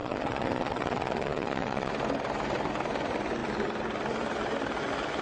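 Helicopter in flight: loud, steady rotor and engine noise.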